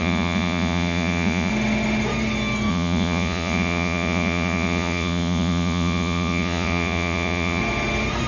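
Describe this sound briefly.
A motor vehicle engine running steadily.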